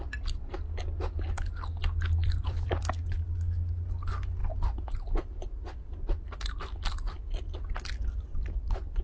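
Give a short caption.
A person biting and chewing a crispy sesame-coated fried snack: dense, sharp crackling crunches.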